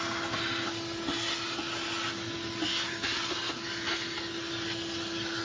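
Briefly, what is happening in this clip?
A vacuum cleaner running steadily: an even motor hum under loud rushing suction that swells and dips as the nozzle works over a dirty part.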